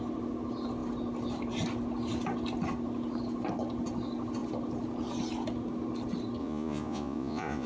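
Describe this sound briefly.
A Basenji–Pharaoh Hound mix licking and nosing a stainless steel food bowl.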